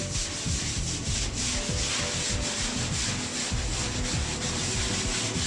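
A wet sponge scrubbing across a fresh clay plaster wall in repeated strokes. The sponge has not been wrung out and is heavy with water, which is improper sponge compression that leaves streaks and loose sand.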